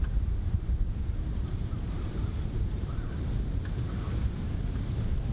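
Steady low rumbling wind noise on the microphone, with a few faint bird chirps and a couple of faint taps under it.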